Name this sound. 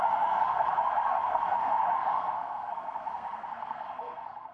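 siren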